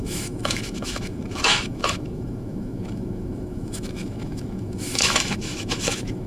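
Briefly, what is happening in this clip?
Garlic salt shaker shaken over a plate: scattered short rattling shakes.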